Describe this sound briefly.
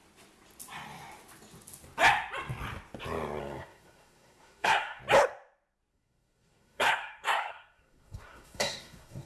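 Pet dogs barking at play, excited by a squeaky rubber toy: a string of loud, short barks, several in quick pairs, with quieter scuffling and yips between.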